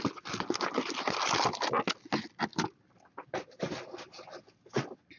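Trading cards being handled and sorted by hand: a quick run of clicks, taps and rustles that thins out to scattered taps in the second half.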